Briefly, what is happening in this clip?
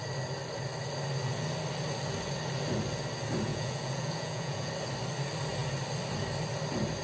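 Handheld cartridge gas torch burning steadily while a refrigerator's capillary tube is brazed into the filter drier, a continuous even rushing noise with a low hum underneath.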